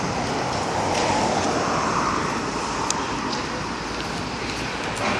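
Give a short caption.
Steady rumble of distant road traffic, with a few faint ticks.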